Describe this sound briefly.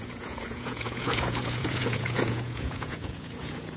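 Light, scattered scuffs and clicks of goats' hooves and a dog's paws moving over a dirt pen, over a steady low hum.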